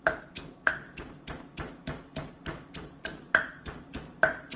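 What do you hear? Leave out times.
Pestle pounding garlic and dried chillies in a mortar.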